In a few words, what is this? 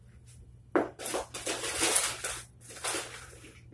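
bag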